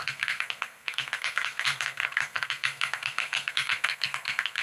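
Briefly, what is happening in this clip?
Steady fast typing on an EPOMAKER x Feker Galaxy80 mechanical keyboard with Marble White switches, a gasket-mounted board in an aluminium case: a dense run of keystroke clicks.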